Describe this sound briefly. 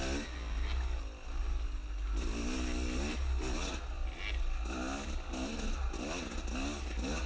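Dirt bike engine under way, its revs rising and falling again and again as the throttle is worked through the turns. A constant low rumble lies underneath, with scattered knocks and rattles from the bike bouncing over the trail.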